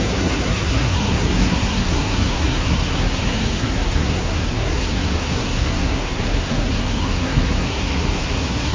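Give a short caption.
Steady hiss of light rain, with a low rumble underneath.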